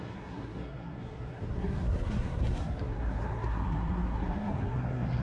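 Interior of a moving city bus: a low engine and road rumble, with a faint steady whine that drops in pitch about four seconds in and a single click. This comes in about a second in, after quieter street noise.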